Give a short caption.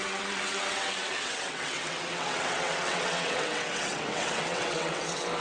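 Pro 4 race trucks' engines running at racing speed on a dirt oval as the pack passes.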